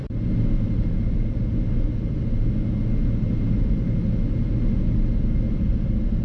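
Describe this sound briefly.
Boeing 777-300ER's GE90 engines at taxi power heard inside the cabin at a window seat: a steady low rumble with a thin, high whine.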